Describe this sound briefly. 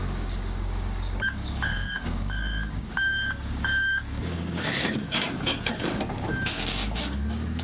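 Heavy wheel loader's diesel engine running.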